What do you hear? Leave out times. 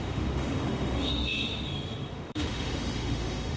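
Steady low rumble of street traffic.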